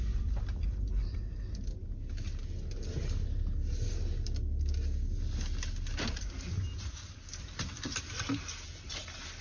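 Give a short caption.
Low rumble of a car heard from inside the cabin as it pulls into a parking space and stops.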